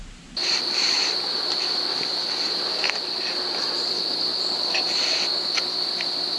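Insects trilling in one steady, unbroken high-pitched note, with scattered small clicks and snaps. Low wind rumble cuts off about half a second in, and near the end the trill gives way to a lower-pitched one.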